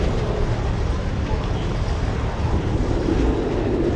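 Steady rumble of a bicycle rolling over a brick-paved street, with the low noise of riding in the open air.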